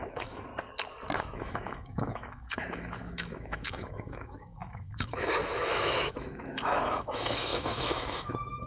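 Close-up eating sounds: wet clicks and smacks of chewing, then two long, loud slurps as instant ramen noodles are sucked in from a fork, about five and seven seconds in. A steady high tone begins near the end.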